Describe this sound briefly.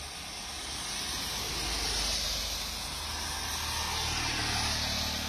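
Steady hiss of rain falling on a wet road.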